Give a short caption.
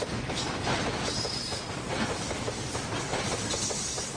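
Freight train of container flat wagons hauled by a JR Freight EF210 electric locomotive rolling through a station. Its wheels clack over the rail joints continuously, with a few brief high wheel squeals.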